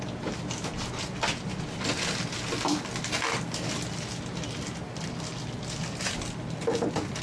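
Scissors cutting open a cardboard-and-plastic blister pack: a few sharp snips and crackles of stiff card and plastic, loudest about two and a half and three and a half seconds in, with a couple more near the end as the plastic is handled.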